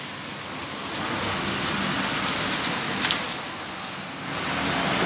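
Plastic bubble wrap rustling and crinkling as it is handled and pulled open by hand, with a sharper crackle about three seconds in.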